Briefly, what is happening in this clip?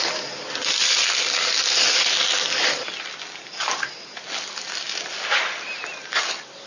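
Homemade slime being squeezed and worked by hand, crinkling and crackling.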